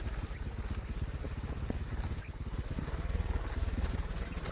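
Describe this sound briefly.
Trials motorcycle engine running on a rocky forest track.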